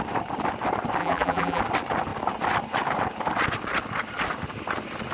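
Wind buffeting the microphone aboard a small motorboat running in open water, over irregular rushing surges of water.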